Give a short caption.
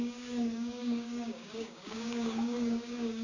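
Electric palm sander running on bare wood, a steady motor whine over the hiss of the sandpaper.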